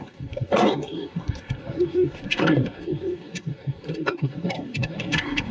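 Scattered clicks and light metallic knocks of hand tools and parts on a Fuso 8DC9 diesel engine as it is being taken apart, with two louder short noises, about a second in and a little before the three-second mark. The engine is not running.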